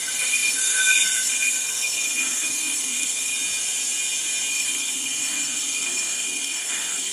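Steady hiss of compressed air flowing through a hose from an air compressor into a locomotive's air tank, a converted welding gas bottle, as the tank is refilled.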